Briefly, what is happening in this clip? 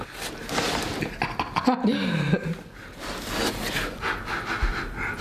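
Paper shopping bag crinkling and rustling in quick crackles as a cat rolls and plays in it.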